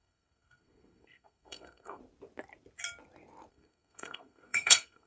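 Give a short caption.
Chewing and mouth sounds of someone eating, picked up close by a lapel microphone, with a few light clicks of a metal fork against a china plate.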